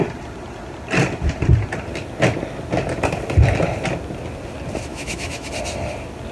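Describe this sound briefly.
Handling noises: scattered light knocks, clicks and rubbing close to the microphone.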